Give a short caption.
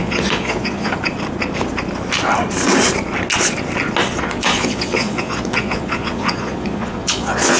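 Close-miked chewing and wet lip smacks of a person eating rice, sausage and kimchi stew, with scattered short sharp clicks.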